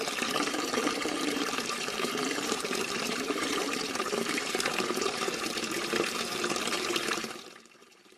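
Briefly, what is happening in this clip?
Water pouring in a steady stream into a glass tumbler as it fills.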